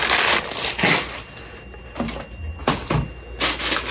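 Plastic packaging crinkling and rustling as it is handled and moved, with a few light knocks.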